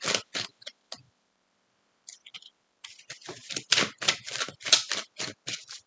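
A deck of oracle cards being shuffled by hand: a quick run of soft card slaps and clicks. It stops for a second or so, then starts again.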